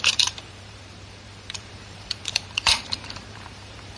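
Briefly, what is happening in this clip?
Scattered small clicks and taps of a Tomica die-cast articulated Mercedes-Benz Citaro bus model being handled and flexed at its joint.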